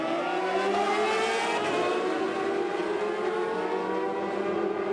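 A pack of 600cc superstock racing motorcycles accelerating hard off the start, many engines revving together. Their pitch climbs over the first couple of seconds and then holds high and steady.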